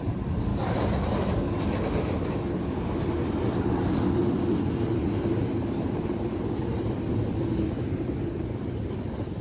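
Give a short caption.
Freight cars of a CSX mixed freight train rolling past, their wheels clattering steadily over the rail joints.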